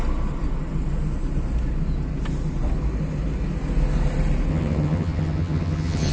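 Steady rumble of a car's engine and tyres heard from inside the moving car's cabin, with a brief swell of hiss near the end.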